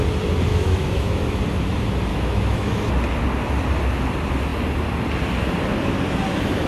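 Steady outdoor background noise with a strong low rumble and an even hiss, with no distinct events.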